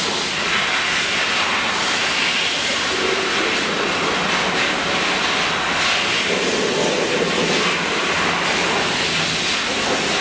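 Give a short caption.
Loaded freight wagons carrying steel plate and steel coil rolling past: a steady rumble and rattle of steel wheels on the rails, with repeated clatter as the wheels cross rail joints.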